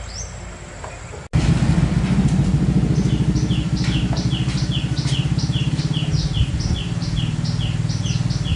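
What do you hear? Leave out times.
Rural ambience.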